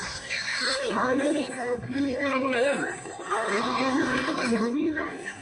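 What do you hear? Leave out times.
Children shouting and calling out over one another, with several high-pitched cries.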